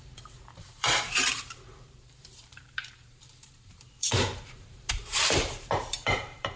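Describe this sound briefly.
Vintage Chinese cleaver chopping red onion.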